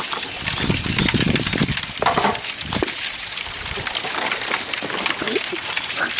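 Scuffling and rustling of two people wrestling on grass strewn with dry leaves and of their clothing. A louder low rumble starts about half a second in and lasts about a second.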